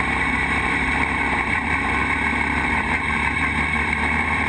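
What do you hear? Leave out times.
Motorcycle engine running steadily while the bike cruises along a dirt road.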